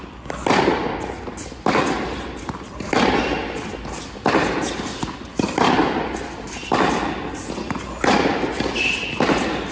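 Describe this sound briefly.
Tennis rally.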